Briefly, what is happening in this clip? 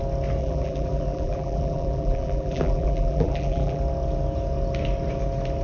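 Egg incubator's fan unit running with a steady hum and a low rumble. Faint high peeps of newly hatched quail chicks and a few small handling knocks come through over it.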